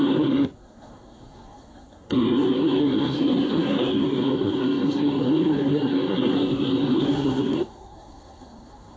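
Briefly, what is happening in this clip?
Freight train cars rolling past, heard as a rough rushing noise through thin, band-limited stream audio that cuts in and out abruptly.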